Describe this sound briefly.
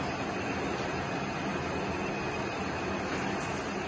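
Large Kirloskar centre lathe running, its motor and headstock gearing giving a steady, unchanging mechanical hum, with a few faint clicks.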